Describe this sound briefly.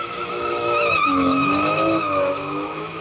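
A car doing donuts: its engine held at high revs with a few brief dips while the rear tyres squeal steadily as they spin and slide.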